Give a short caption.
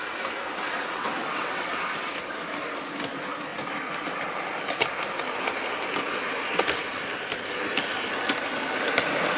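EFE Rail Class 143 Pacer model train running on the layout track, its motor whirring and its wheels clicking over the rail joints.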